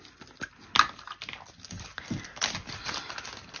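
Resin diamond-painting drills tipped from a plastic funnel tray into a small plastic container: light scattered clicks and plastic rustling, with one sharper click about a second in.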